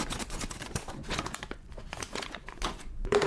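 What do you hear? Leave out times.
Plastic snack packaging crinkling and tearing as it is handled and opened, with dense small clicks and rustles.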